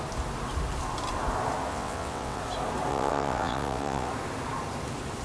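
Outdoor rural ambience: a soft rushing hiss swells and fades in the middle, with a few short, faint bird chirps.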